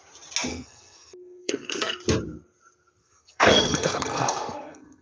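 Metal clinks and clicks as a spanner works a bolt on the front suspension and sway bar, with a brief metallic ring. About three and a half seconds in comes a louder sudden clatter that fades over about a second.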